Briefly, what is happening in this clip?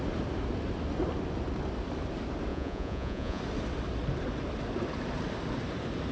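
Sea surf washing steadily against shoreline rocks, with wind blowing on the microphone.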